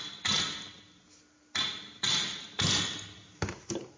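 About seven sharp metallic knocks, unevenly spaced, each with a short ringing decay, from the steel rear-axle assembly being struck while a tight leather oil seal is worked down over the axle shaft.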